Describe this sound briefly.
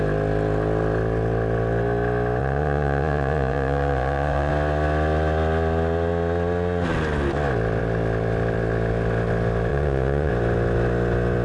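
Motorcycle engine under way.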